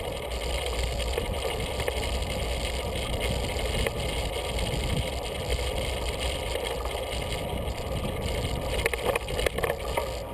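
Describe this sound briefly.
Steady rumble of wind and road noise picked up by a camera on a moving bicycle.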